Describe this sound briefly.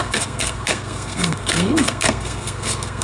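A deck of tarot cards being shuffled and cut by hand: a long run of irregular, crisp card clicks and snaps.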